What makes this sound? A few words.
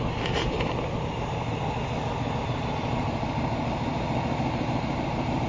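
car engine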